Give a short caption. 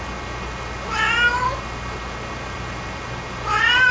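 Domestic cat meowing repeatedly.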